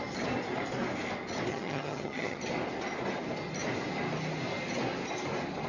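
Automatic wire chain-making machine running, feeding steel wire through its straightening rollers and bending it into links: a fast, continuous metallic clatter with a thin steady high tone over it.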